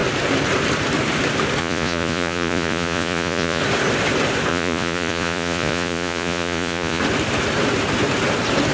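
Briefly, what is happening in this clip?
Steady rain falling, an even hiss with no distinct drops or breaks.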